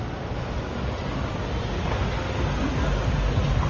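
A car driving past close by, its engine and tyre noise growing louder over the last second or so, over general city street noise.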